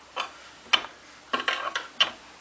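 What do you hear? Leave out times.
A doll's feet tapping on a plastic toy staircase as it is walked up step by step.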